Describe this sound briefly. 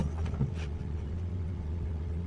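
Car engine idling, heard from inside the cabin as a steady low hum.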